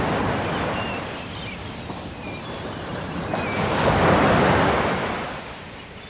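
Ocean surf washing onto a beach, the waves swelling and ebbing, with the loudest wave breaking and rushing up about three and a half seconds in.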